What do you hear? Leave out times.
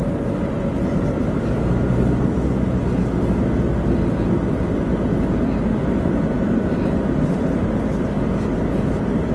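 A moving car heard from inside the cabin: steady engine and tyre road noise.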